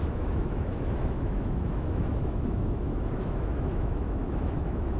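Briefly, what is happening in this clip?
Steady rumble and rush of a car on the move: tyre, engine and wind noise, heaviest in the deep low end.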